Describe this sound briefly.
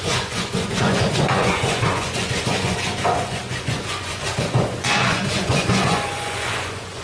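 Metal stove scoop and brush scraping and knocking inside the firebox of a Koza K9 wood stove as ash is swept out and pushed through the grate, with several sharp metallic clanks that ring briefly.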